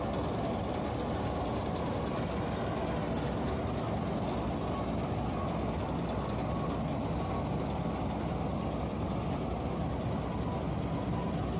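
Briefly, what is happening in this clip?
Lovejeet Crop Star combine harvester running steadily as it cuts and threshes standing paddy.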